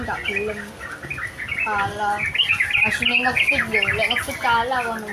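Small birds chirping in quick, repeated high notes, with people talking quietly in the background.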